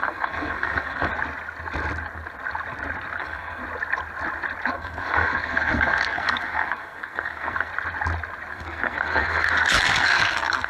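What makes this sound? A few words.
water splash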